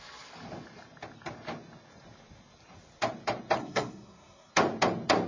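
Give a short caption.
Metal lid and body of a steam wax melter being handled.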